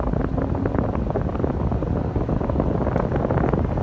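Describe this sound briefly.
Pickup truck cabin noise while driving slowly: steady engine and road rumble.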